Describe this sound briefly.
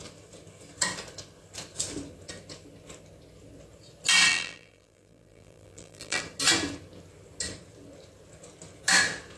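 Metal kitchen tongs clanking against the side of an aluminium pot while turning fried fish, in scattered sharp knocks with quiet gaps between.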